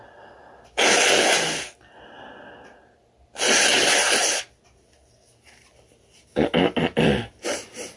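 A person blowing her nose hard into a paper napkin twice, each blow about a second long. The napkin rustles as it is folded near the end.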